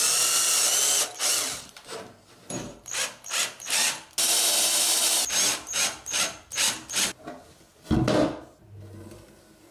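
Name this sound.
drill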